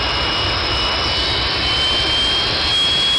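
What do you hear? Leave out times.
Gas turbine engine running on a test stand: a high turbine whine over a steady rush of exhaust.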